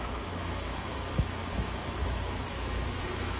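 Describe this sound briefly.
Crickets chirping in a steady high, finely pulsing trill over a low rumble.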